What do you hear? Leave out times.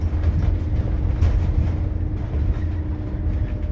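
Scania K280UB city bus with a ZF Ecomat automatic gearbox, heard from inside the passenger cabin while driving: a steady low engine and road rumble with a drifting drivetrain hum and frequent small rattles of the interior.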